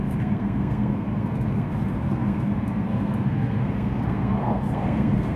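Shinkansen bullet train running, heard from inside the passenger car: a steady low rumble with a faint, even hum.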